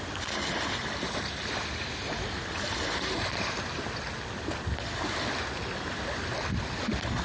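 Small waves lapping and washing up on a sandy lake shore, a steady rush of water. A few sharp clicks and low thumps come through, the loudest about seven seconds in.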